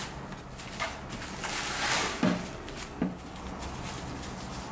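Cling film crinkling and rustling as it is drawn over and tucked around a metal baking tray, with a sharp knock on the tray about two and a half seconds in that leaves a brief low ring, and a lighter knock just under a second later.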